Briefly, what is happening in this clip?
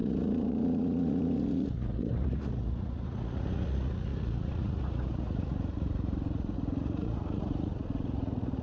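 KTM EXC enduro motorcycle engine ridden hard on a snowy track, its pitch repeatedly climbing under acceleration and dropping through gear changes and throttle-offs.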